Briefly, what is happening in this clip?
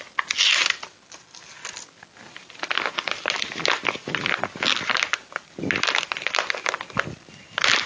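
Clear plastic zip-lock bags of dried root chips crinkling as they are handled and opened, in bursts with short pauses.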